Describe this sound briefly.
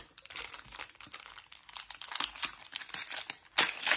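Crinkly plastic wrapper of a Topps Match Attax trading card pack being torn open by hand, a loud, dense crackle with sharp tearing spikes.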